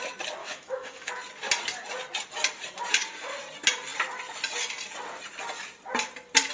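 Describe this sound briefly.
A steel spoon clinking and scraping against a steel plate and the pan rim as jaggery is scraped off into a pan of water to melt.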